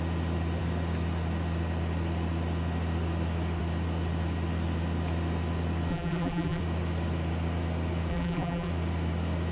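Spindle of a Hurco TM6 CNC turning center running at a constant 5500 RPM, a steady low hum.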